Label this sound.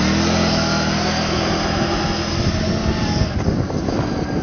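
ATV engine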